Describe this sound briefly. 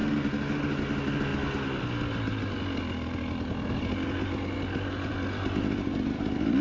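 KTM 250 SX single-cylinder two-stroke dirt bike engine running under riding load.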